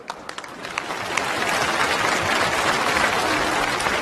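Studio audience applause: a few scattered claps at first, building into steady clapping about a second in.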